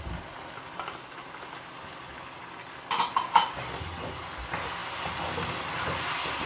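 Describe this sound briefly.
Wooden spatula stirring and scraping chicken and vegetables stir-frying in a metal karahi, with a soft sizzle and scattered light taps against the pan.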